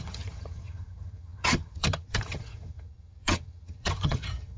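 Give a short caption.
Pickaxe and shovel digging into hard, dry, stony earth.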